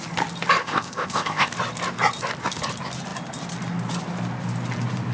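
A pit bull with a Nylabone chew bone in its mouth makes short, irregular dog noises and clicks. They come thickly for about three seconds and then thin out.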